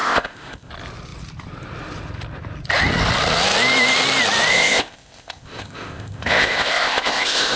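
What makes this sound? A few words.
chainsaw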